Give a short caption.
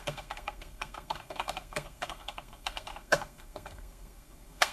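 Typing on a computer keyboard.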